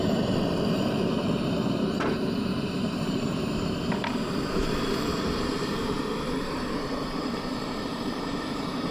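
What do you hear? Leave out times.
Gas burner of a two-burner camp stove lit under a kettle, running with a steady low rush.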